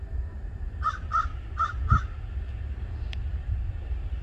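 A bird calling four times in quick succession, with harsh, crow-like calls, over a low steady rumble. A single sharp click follows.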